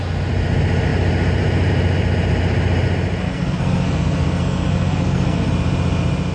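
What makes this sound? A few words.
train engine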